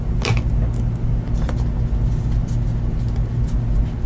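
A stack of 2019 Panini Illusions football cards being flipped through by hand: a sharp click of card stock about half a second in, then faint scattered ticks of card edges over a steady low hum.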